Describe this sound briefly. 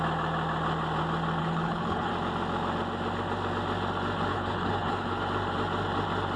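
Dodge Ram's Cummins inline-six diesel engine started cold at -8 degrees with no block heater.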